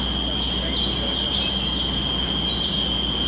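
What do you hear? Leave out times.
Tropical forest ambience: several steady high-pitched insect drones, with short quick chirps scattered through.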